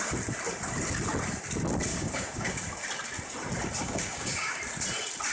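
Heavy hail and rain pelting pavement, grass and parked cars: a loud, dense, continuous clatter and hiss.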